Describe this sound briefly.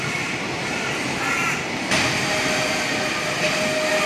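Container freight train rolling past at a station.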